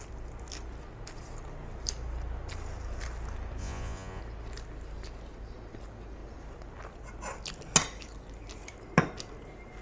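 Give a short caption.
Close-up mouth sounds of a person eating rice and chicken liver and gizzard curry by hand: steady chewing with frequent small wet clicks and lip smacks.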